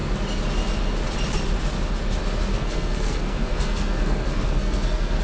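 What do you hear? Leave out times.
Scania K230UB city bus under way, heard from inside the passenger cabin: the DC9 five-cylinder diesel and ZF Ecomat automatic gearbox run with a steady low drone, with short clicks and rattles from the body.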